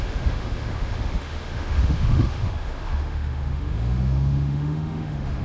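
A car driving past close by at low speed, with wind buffeting the microphone in low rumbling gusts. About halfway through, a steady low engine hum comes in and rises slightly in pitch.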